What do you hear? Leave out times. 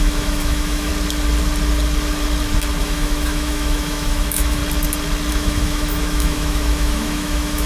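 Steady low rumble with a constant background hum, over which come a few faint, short metallic clicks from a small screwdriver working the screws out of the DC-DC converter's aluminium case.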